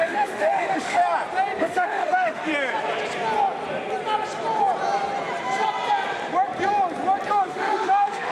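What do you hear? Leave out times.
Many overlapping, indistinct voices of a crowd of coaches and spectators in an arena, shouting and talking continuously.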